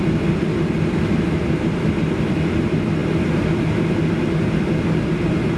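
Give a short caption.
Boeing 737-800's CFM56-7B jet engines heard from inside the cabin: a steady drone with low hum while taxiing.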